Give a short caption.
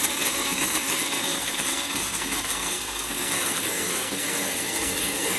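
Electric stick whisk running steadily, its wire whisk attachment beating egg whites in a glass bowl to a light meringue. The motor gives a steady high whine throughout.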